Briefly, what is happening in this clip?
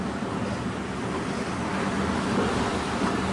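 Horse-drawn tram rolling along street rails, with the steady rumble and rattle of the car running on its wheels.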